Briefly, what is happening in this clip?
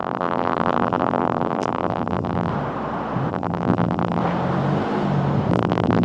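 Car driving along a road: steady rushing road and wind noise with a faint engine hum, growing slowly louder.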